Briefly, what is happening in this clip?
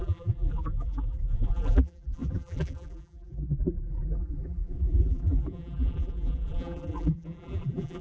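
Water splashing and sloshing around a small boat, with scattered knocks and clatter against the hull over a steady low rumble.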